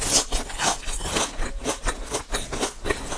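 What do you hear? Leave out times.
A person biting and chewing crusty baked buns, the crisp crust crunching and crackling throughout.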